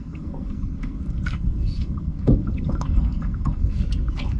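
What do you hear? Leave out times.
Water dripping and lapping around a small fishing boat, over a steady low rumble.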